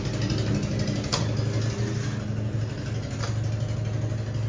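A steady low machine hum, with two sharp clicks about two seconds apart, the first just over a second in.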